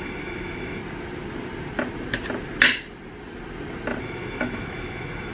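Metal spoon clinking and scraping against a ceramic bowl while stirring food: a few light clicks, then one sharp clink about two and a half seconds in, and two softer taps later.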